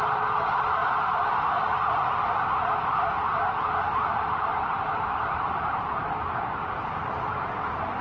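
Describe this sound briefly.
Emergency vehicle siren on a city street.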